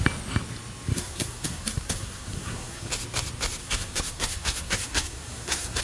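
A stiff bristle brush dabbing oil paint onto a canvas in short, soft taps. The taps are scattered at first and come faster and more evenly in the second half, over a steady low hum.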